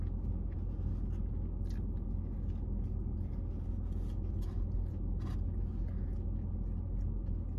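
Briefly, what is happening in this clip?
A person chewing and biting into a hamburger, with scattered soft mouth clicks, over a steady low hum.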